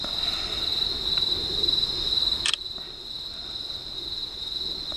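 Crickets chirping in a steady, continuous high-pitched trill, with one sharp click about halfway through.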